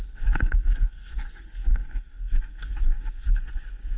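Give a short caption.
Footsteps tramping through dry leaf litter on a forest floor, with irregular low thumps and rumble from a body-worn camera jostling with each stride.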